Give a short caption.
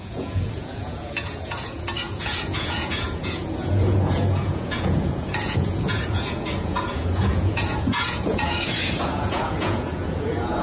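An egg dish sizzling on a large flat steel griddle, with metal spatulas clicking and scraping on it all through.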